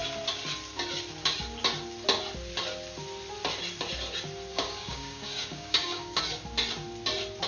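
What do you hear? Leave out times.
Steamed-bun filling stir-frying in a pan: a steady sizzle, with a spatula scraping and stirring in frequent, irregular strokes.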